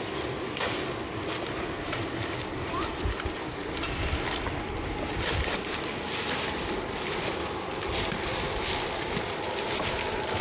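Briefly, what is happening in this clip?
Dry sugarcane stalks and leaves rustling and crackling as cut cane is handled and loaded onto a truck.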